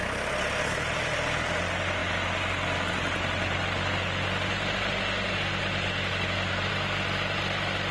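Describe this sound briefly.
A 1979 John Deere 410 backhoe's 219DT four-cylinder diesel engine running steadily, its low note shifting a few times.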